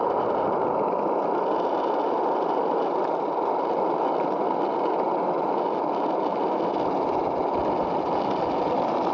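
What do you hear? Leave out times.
Skateboard wheels rolling over rough asphalt.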